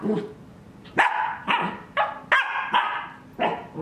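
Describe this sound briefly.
Cardigan Welsh Corgi puppy play-barking.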